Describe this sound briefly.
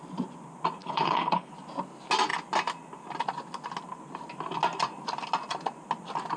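Irregular clicks and rattles of metal and plastic as a steel tow-bar crossbar is worked past a car's rear bumper while resting on a trolley jack.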